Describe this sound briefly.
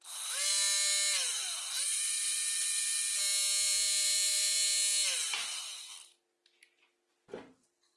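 Scattered clicks and taps of small metal parts being handled.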